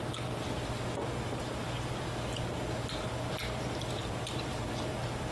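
A person chewing quietly while eating, with a few faint, scattered clicks and taps, over a steady low hum.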